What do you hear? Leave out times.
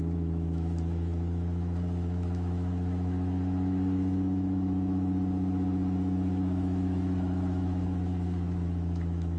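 The Toyota Soarer's 2JZ single-turbo straight-six is heard from inside the car, running steadily at constant revs.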